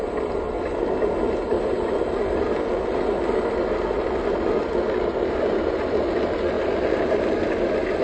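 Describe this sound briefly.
A 1/10-scale RC crawler's 540-size electric motor and geartrain run steadily under load as its mud-caked tyres spin and churn through wet, sandy mud.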